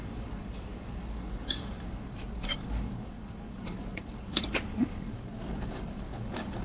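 A handful of light clinks and taps of a spatula and metal palette knife against the bowl and cake turntable as whipped-cream frosting is scooped onto a cake layer and spread, over a low steady background hum.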